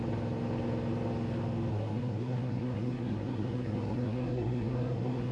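Ford F100's 429-cubic-inch small-block Ford V8 with Boss 429-style hemi heads and twin Dominator carburetors, heard from inside the cab while cruising at a steady, light throttle; the engine note holds one pitch with no revving. The driver reckons, just from listening, that the carburetors need some tuning.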